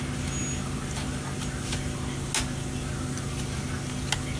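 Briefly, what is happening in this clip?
A few sharp, isolated clicks and taps as hands pry and press at the plastic and metal edges of a laptop display assembly.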